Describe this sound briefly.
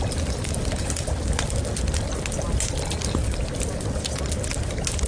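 Steady watery rushing noise with many small scattered clicks and crackles, like water pouring or trickling.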